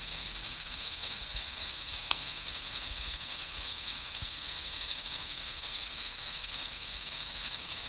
Sound effects > Other mechanisms, engines, machines
Pressure cooker (or pan) at work
Pressure cooker at work. Recorded with Zoom H2.
vapor, pressure